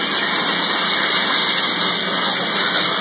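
Steady rush of water from a hand-held shower sprayer rinsing a dog in a stainless-steel bathing tub.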